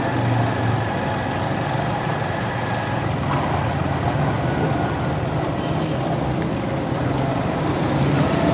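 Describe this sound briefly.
Motorcycle engine running steadily while riding, mixed with road and traffic noise.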